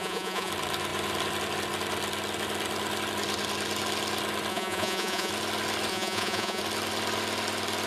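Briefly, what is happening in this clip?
Chevy V8 mud truck engine running through open headers: a steady idle.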